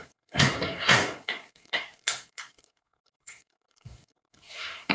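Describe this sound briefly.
Plastic K'nex rods and connectors being handled and snapped together.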